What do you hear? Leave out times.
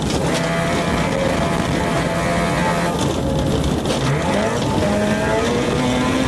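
Mazda RX2 rally car's rotary engine driven hard on a gravel stage, its pitch climbing and dropping back again and again as it goes through the gears, over a steady rush of tyre and gravel noise.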